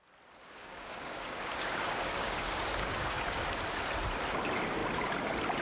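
Running stream water, a steady rush that fades in over the first two seconds.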